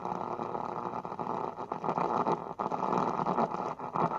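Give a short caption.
Supersonic SC-3201BT boombox's AM radio giving dull, muffled hiss and crackling static as the tuning dial is swept across the AM band.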